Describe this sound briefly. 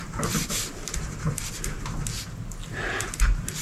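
Pen writing quickly on workbook paper: a continual run of short scratching strokes and taps as answers are jotted down one after another.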